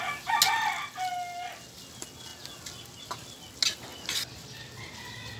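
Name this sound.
rooster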